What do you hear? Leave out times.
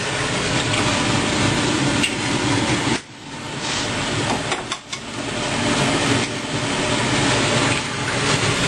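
Dishes, pots and utensils clattering as they are handled, over a steady noise that drops out briefly several times.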